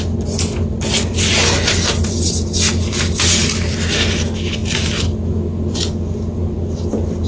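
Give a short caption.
A sheet of origami paper being folded and creased by hand: irregular crisp rustles and crinkles as the flaps are pressed down, over a steady low hum.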